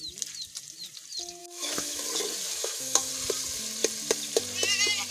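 Tomatoes and onions in a metal pot start sizzling loudly in hot cooking oil about two seconds in. A wooden spoon stirs them and knocks against the pot several times. A baby chick peeps at the start and briefly again near the end.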